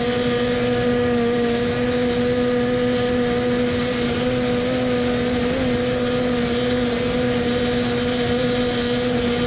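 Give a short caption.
Motorboat engine running steadily, holding one unchanging pitch with no revving up or down.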